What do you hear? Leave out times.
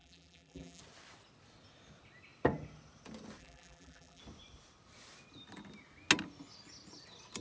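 Handling of tools and a metal gallon paint can: irregular clicks, knocks and scrapes.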